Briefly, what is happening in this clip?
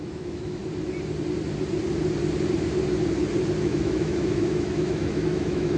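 Loud, steady outdoor rumble of wind and road traffic in a sandstorm.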